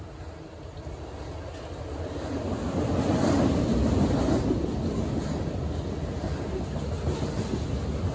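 Freight train of tank cars rolling past below, steel wheels rumbling on the rails with a few sharp clicks. The rumble swells over the first three seconds, then holds steady.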